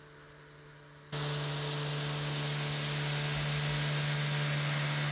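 A steady low hum with a light hiss, starting abruptly about a second in after a near-quiet start.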